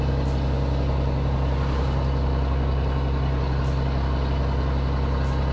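Loaded Volvo EDC truck's diesel engine running loud and steady while the truck drives along, heard from the cab.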